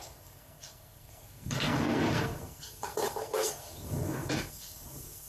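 A kitchen drawer sliding open with a scraping rumble, then a few sharp clicks and knocks as things inside are handled, and a second shorter slide with a knock about three seconds later.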